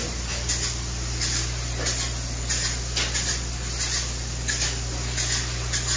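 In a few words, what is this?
spray foam gun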